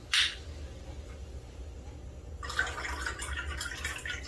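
A single sharp click about half a second in, then from about three seconds in a faint, crackly trickle of carbonated lemon-lime soda (Sprite) pouring from a can into a cocktail glass and fizzing.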